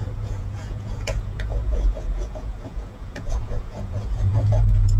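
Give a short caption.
A thick Stabilo crayon-pencil rubbing and scratching on textured, acrylic-painted paper, with scattered light ticks from the strokes.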